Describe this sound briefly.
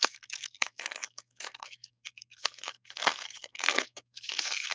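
Foil trading-card packs and their clear plastic wrapping crinkling and tearing open in the hands, in irregular bursts with short pauses between them.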